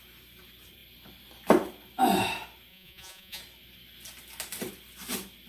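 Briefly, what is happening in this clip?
Kitchen knife chopping freshly picked green onions on a plastic cutting board, with a crunchy sound to each cut.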